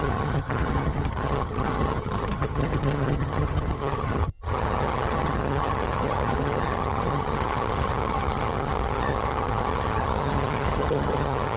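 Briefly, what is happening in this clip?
A moving passenger train running along the track, heard from a coach window as a loud, steady rumble and rattle of the wheels on the rails.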